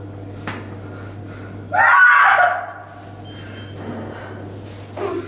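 A woman's startled gasp, one short loud cry of under a second about two seconds in.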